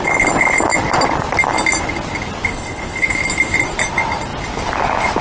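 Small bell on a dog's pack jingling as the dog trots along, the ringing thinning out in the middle and picking up again toward the end. Footsteps crunch on a dirt trail over the first two seconds.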